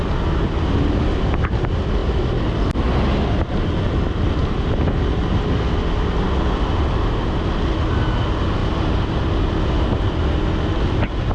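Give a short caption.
Wind buffeting the microphone and steady road noise from a motorbike riding at speed.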